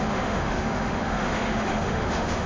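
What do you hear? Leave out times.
Inside the cab of a MAN TGX semi-truck under way with an empty container chassis: steady diesel engine drone and road noise.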